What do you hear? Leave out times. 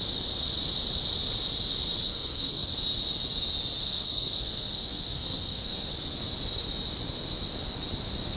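Dense, steady high-pitched insect drone of tropical forest.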